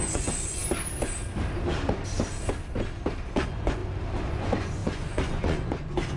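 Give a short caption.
Metre-gauge freight train's boxcars and hopper cars rolling past: a steady rumble of steel wheels with rapid clicks and clanks over the rail joints.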